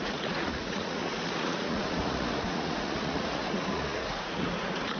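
Sea water washing and splashing over a shallow reef close to the microphone, with wind buffeting the microphone.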